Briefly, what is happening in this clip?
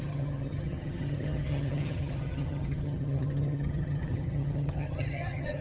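Car driving through city traffic, heard from inside the cabin: a steady low engine and road rumble, with indistinct voices on top.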